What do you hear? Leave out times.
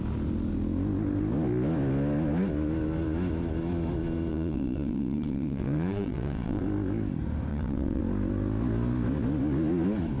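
Motocross bike engine at racing revs, its pitch rising and falling again and again as the rider accelerates and backs off round the dirt track.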